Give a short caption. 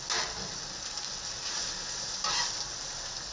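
Food sizzling loudly on a hot griddle.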